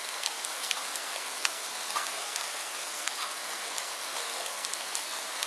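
Steady rain: an even hiss of falling rain with individual drops ticking sharply, roughly two a second.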